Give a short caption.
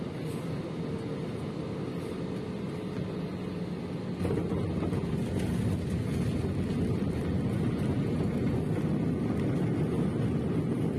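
Airbus A320 landing, heard from a window seat over the wing: steady engine and airflow noise.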